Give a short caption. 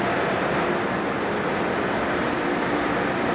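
Steady hum and hiss of a stationary 681-series electric limited express train standing at the platform with its onboard equipment running.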